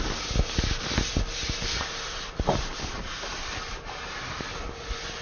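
A tack cloth wiped by hand across a finished oak tabletop in sweeping strokes, making a continuous dry rubbing swish, with a few light knocks of the hand on the wood in the first half. The wipe lifts dust off the surface before the epoxy coat.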